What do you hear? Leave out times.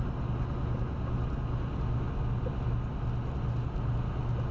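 Semi-truck's diesel engine and road noise while cruising at a steady speed: a constant low drone with no change in pitch.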